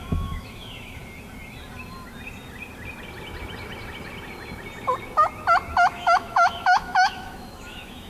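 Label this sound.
turkey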